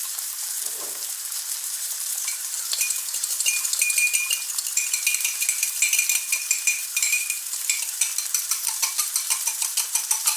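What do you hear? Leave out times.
Back bacon rashers and black pudding sizzling steadily in a carbon steel frying pan.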